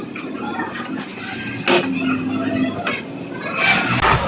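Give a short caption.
Handling noise on a workbench: light knocks and clatters as a trim router and plywood pieces are set down and moved.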